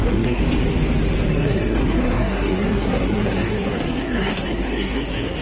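A vehicle engine running steadily with a low rumble, easing off over the few seconds. About four seconds in come a few light metal clicks as a tyre lever works against the motorcycle wheel rim.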